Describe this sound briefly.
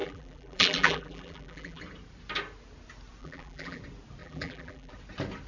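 Plastic zip ties ratcheting as they are pulled tight, in several short pulls, between light clicks and knocks of a wire grid panel against the cabinet frame.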